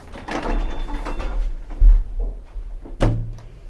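Lift doors sliding shut, then a low thump about halfway through as the lift car gets under way.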